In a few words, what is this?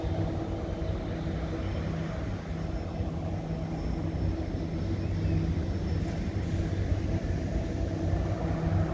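locomotive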